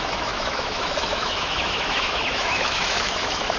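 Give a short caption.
Shallow stream running steadily over rocks and stones, a continuous rushing and trickling.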